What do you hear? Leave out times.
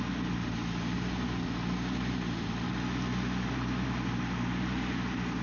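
JCB 3DX backhoe loader's diesel engine running as the machine levels soil with its front bucket.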